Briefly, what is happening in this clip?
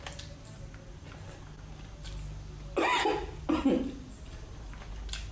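Chewing and soft mouth clicks from eating spicy chicken biryani by hand, over a steady low hum.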